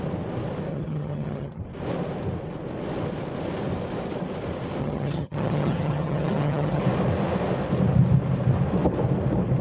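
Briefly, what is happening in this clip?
Heavy thunderstorm.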